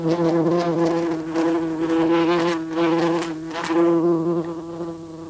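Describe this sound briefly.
Honeybees buzzing close by: a loud, wavering drone that swells and dips.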